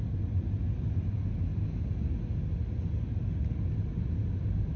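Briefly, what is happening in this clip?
Steady low rumble of engine and airflow noise inside an Airbus A320's passenger cabin on final approach.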